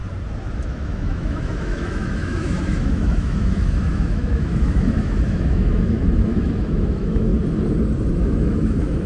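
City street ambience: a steady low rumble of traffic and street noise that grows louder through the middle.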